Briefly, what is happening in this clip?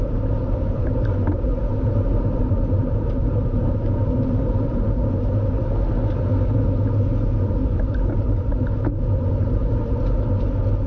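Steady wind rush and road rumble on the microphone of a bicycle-mounted camera riding at road-race speed, a constant low roar without breaks.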